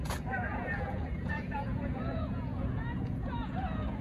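Voices of people talking in the background, too far off to make out, over a steady low rumble. A single sharp click comes about a third of a second in.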